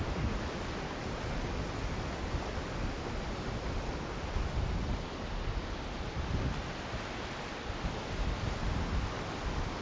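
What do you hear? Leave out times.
Surf breaking and washing up the beach in a steady rush, with a fluctuating low rumble of wind on the microphone.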